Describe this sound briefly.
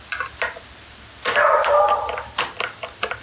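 Hand screwdriver driving a wood screw into a wooden birdhouse board, turned by wrist twists: a run of small irregular clicks and creaks as the screw turns and bites.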